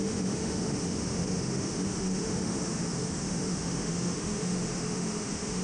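Low rumble of a 221 series electric train on the Nara Line fading slowly as it moves away, with a steady high-pitched drone behind it.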